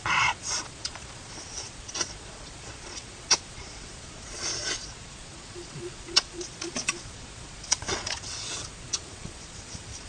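Hands peeling and breaking small green fruits: scattered sharp clicks and snaps with short rustling, tearing sounds.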